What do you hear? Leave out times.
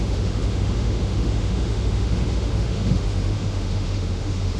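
Hummer H3 driving through flooded streets in the rain, heard from the cabin: a steady low engine drone under the hiss and wash of tyres through standing water.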